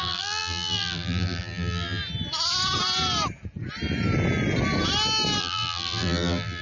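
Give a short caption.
A crowd of young lambs and goat kids bleating nonstop, many calls overlapping one another.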